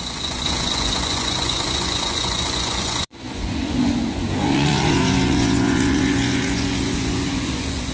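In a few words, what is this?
bus engine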